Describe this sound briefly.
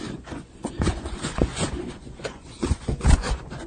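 Crochet hook and yarn being worked through single crochet stitches close up: irregular soft rustling and scratching of yarn and fabric, with small clicks.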